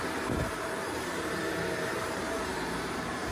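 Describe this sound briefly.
Shark DuoClean vacuum cleaner running on a carpet with a steady motor tone, sucking up sequins, glitter and toothpicks with frequent sharp clicks and crackles as the debris rattles up into the bin.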